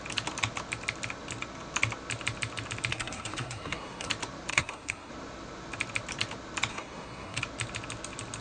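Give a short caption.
Computer keyboard being typed on: quick runs of keystrokes, many of them the same key pressed several times in a row, broken by short pauses.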